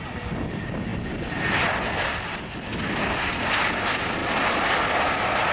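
Jet engine noise of an Airbus A320 airliner touching down and rolling out along the runway. It is loud and continuous, and grows louder and brighter about one and a half seconds in.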